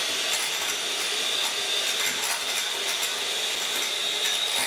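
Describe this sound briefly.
Electric hand mixer whipping egg whites in a glass measuring jug.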